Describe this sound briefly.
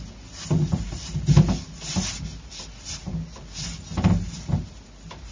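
Hand mixing and kneading a floury, shaggy bread dough in a stainless steel bowl: irregular rubbing and scraping strokes with soft low thumps.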